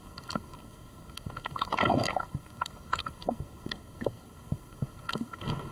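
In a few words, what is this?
water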